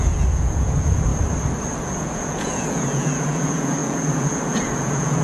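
Carefree Compass RV awning's newly replaced electric motor running, extending the awning with a low steady hum. A cricket chirrs steadily in the background.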